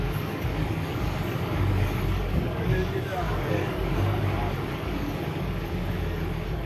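Vehicle engine running with a steady low rumble, heard from inside the cab while crawling in dense traffic, with people's voices around it.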